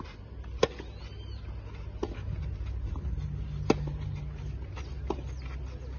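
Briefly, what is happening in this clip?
Tennis ball hit back and forth in a baseline rally.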